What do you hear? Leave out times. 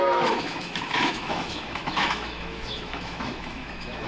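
Holstein calves bawling.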